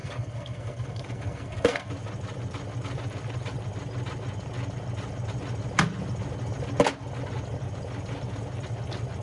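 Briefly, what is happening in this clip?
Whirlpool front-loading washing machine tumbling a drum loaded with stones and brick pieces: a steady motor-and-drum hum with loud, irregular knocks as the stones fall against the drum.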